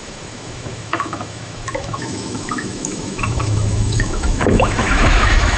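Canoe paddling: a paddle dipping and pulling through calm water with small drips and trickles and a few light clicks. It starts faint and grows louder over the last few seconds.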